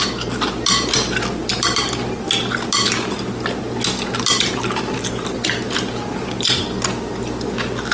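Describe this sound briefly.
Two people chewing whole pickles with their mouths close to the microphone.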